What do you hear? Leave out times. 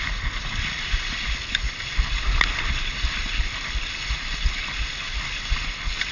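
Dog sled runners sliding over snow with a steady hiss, broken by frequent sharp clicks and knocks from the rattling sled.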